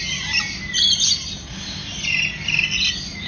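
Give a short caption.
Many birds chirping and twittering together, a dense run of short, repeated high chirps throughout.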